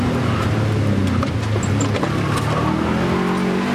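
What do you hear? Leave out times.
Subaru Impreza WRX STI's turbocharged flat-four boxer engine heard from inside the cabin under hard driving.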